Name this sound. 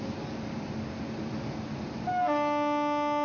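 train horn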